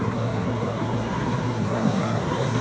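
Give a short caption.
Diesel engine of a Mack semi-truck tractor running steadily as the truck drives past, with tyre and road noise.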